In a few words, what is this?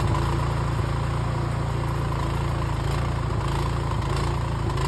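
snow blower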